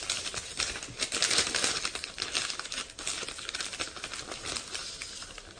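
Plastic mailer bag crinkling and rustling irregularly as hands dig inside it.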